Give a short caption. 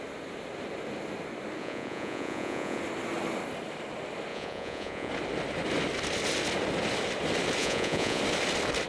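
Wind and road noise on a bike-mounted camera rolling downhill. A tanker lorry overtakes close alongside.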